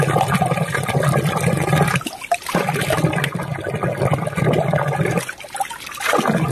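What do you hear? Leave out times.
Spring water gushing steadily from a metal pipe and splashing onto the rocks below.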